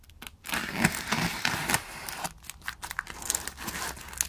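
Knife slitting clear plastic packing tape along the seam of a cardboard box: a run of irregular crackles and tearing of the tape, starting about half a second in.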